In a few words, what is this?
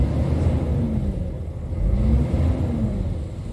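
truck engine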